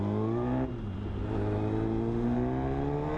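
Suzuki 1000cc sportbike engine accelerating hard under the rider. The revs climb, drop sharply at an upshift about a second in, then climb again more slowly.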